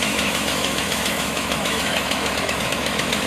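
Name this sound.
chainsaw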